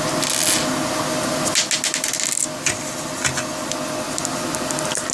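Small plastic LEGO pieces clicking together as they are handled and pressed into place, with a quick run of clicks about one and a half seconds in and a few scattered clicks after.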